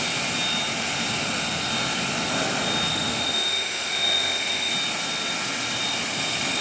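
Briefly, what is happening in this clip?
Steady hiss of steam from an idling 0-6-0 tank steam locomotive.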